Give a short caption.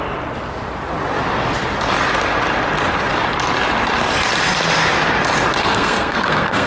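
Ice hockey skates carving and scraping on the ice, with a hockey stick clacking on pucks and several sharp cracks of pucks being shot.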